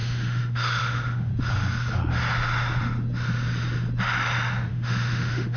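A person panting in quick, breathy gasps, about one a second, over a steady low electric buzz that fits a wand vibrator running.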